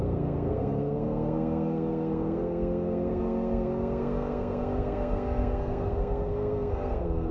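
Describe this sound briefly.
Trophy truck's engine at race pace, heard from inside the cab: the revs climb and fall again and again as the throttle is lifted and reapplied.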